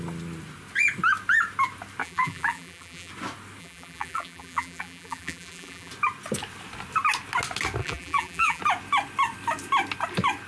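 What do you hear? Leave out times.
Three-week-old poodle puppies whimpering and squeaking in quick series of short, high cries that fall in pitch.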